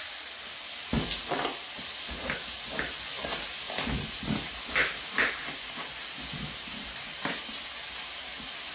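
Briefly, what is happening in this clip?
Carrots and bell pepper sizzling in hot oil in a pan, a steady hiss, while a knife chops a zucchini on a cutting board.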